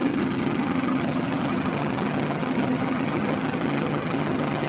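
Braud 9090X grape harvester's engine and machinery running steadily, with a constant hum.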